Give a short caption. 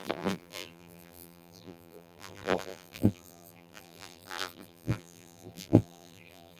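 Steel kitchen utensils clinking and knocking as they are handled: irregular clicks and clatter with a few dull thumps.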